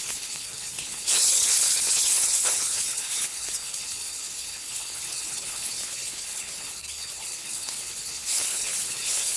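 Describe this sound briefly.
Onions and green chillies sizzling as they fry in hot oil in a steel kadai, stirred and scraped with a metal spatula.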